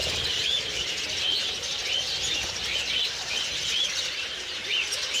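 A flock of budgerigars chattering: many short, curling warbled chirps overlapping without a break.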